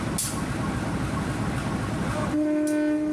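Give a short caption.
Diesel-electric locomotive running light at shunting speed, its engine rumbling steadily as it approaches. Now and then its wheels click sharply over rail joints.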